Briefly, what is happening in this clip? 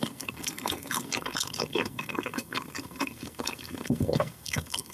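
Close-miked wet slurping and chewing of thick, chewy bunmoja glass noodles coated in spicy tteokbokki sauce, with many small irregular sticky mouth clicks and smacks.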